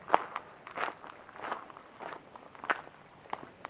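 Footsteps crunching on gravel at an easy walking pace, about one and a half steps a second, getting fainter near the end.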